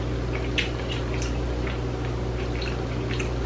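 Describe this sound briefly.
Close-up chewing of rubbery boiled sea hare: irregular wet mouth clicks and smacks.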